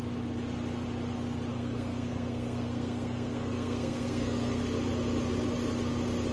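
Spray booth exhaust fan motor running with a steady hum, while an aerosol spray paint can is dusted over a stencil in short hissing bursts.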